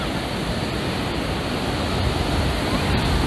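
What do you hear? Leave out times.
Ocean surf breaking and washing up a sandy beach in a steady roar of white water. Wind buffets the microphone, adding a low rumble.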